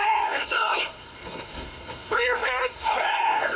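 A man shouting drawn-out commands, loud and high-pitched, in two bursts with a short pause between them.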